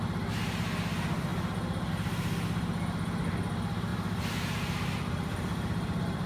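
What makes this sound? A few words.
amusement ride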